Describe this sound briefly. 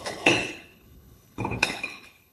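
Metal knife and fork scraping and clinking against a ceramic plate while cutting through egg-topped toast.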